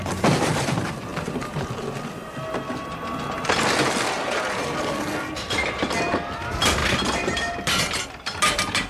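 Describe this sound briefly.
A string of mechanical clicks, rattles and knocks with breaking and shattering sounds, with a few short tones among them.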